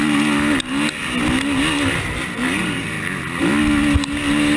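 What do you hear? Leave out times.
KTM motocross bike's engine revving up and down again and again as it is ridden hard through the gears, with wind noise on the bike-mounted microphone and occasional sharp knocks.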